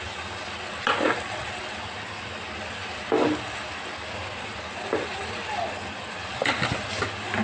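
Mutton intestines and masala frying in oil in a metal kadai, a low steady sizzle, broken by a handful of short sharp taps against the pan as curry powder is spooned in.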